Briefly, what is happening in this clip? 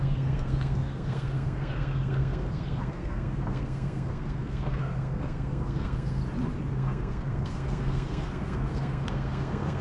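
Outdoor walking ambience: indistinct voices of passers-by and footsteps.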